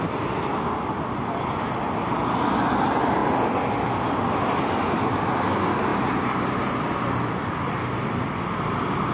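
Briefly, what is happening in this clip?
Steady traffic on a multi-lane highway heard from a footbridge above: the tyre and engine noise of cars, trucks and buses, swelling and easing as vehicles pass below.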